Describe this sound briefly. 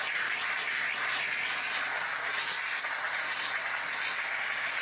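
Steady hiss of steam from a Desiderio Plus steam cleaner's nozzle as its round brush head scrubs greasy grill surfaces, with a faint machine hum underneath.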